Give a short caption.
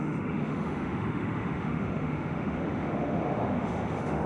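Distant jet airliner engines at an airport, a steady low rumble as the planes taxi on the airfield.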